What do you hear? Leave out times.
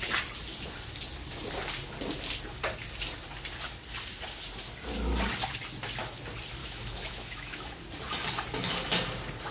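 Water running and splashing while a piglet pen is washed out, with a few short, low, louder sounds mixed in.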